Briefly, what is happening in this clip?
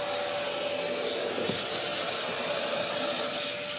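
Vacuum cleaner running steadily with a steady motor whine as its nozzle sucks along a car's rubber floor mat and around the seat bases.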